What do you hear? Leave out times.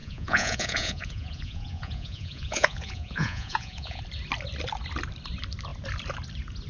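Hands and arms digging through wet, waterlogged mud, with irregular squelches and splashes of muddy water. A thin steady high-pitched whine runs underneath.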